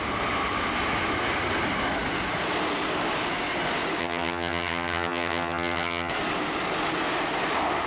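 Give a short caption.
A JR Central 313-series electric multiple unit passing through a station at speed: a steady loud rush of wheels on rail.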